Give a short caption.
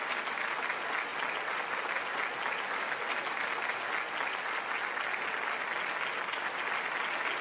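Audience applauding.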